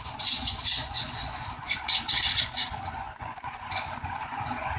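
Uncooked rice grains poured from a mesh strainer onto the layers in a clay donabe pot: a faint patter of small clicks and rattles, densest over the first three seconds, then thinning to a few scattered ticks.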